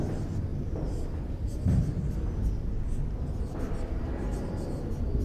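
Marker pen squeaking and scratching on a whiteboard in short strokes as words are written, with a brief louder low-pitched sound about midway.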